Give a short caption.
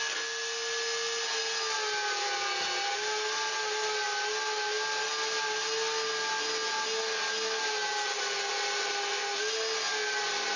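Table-mounted spindle sander's motor running with a steady whine, its sanding drum rasping against the edge of a curved wooden strip.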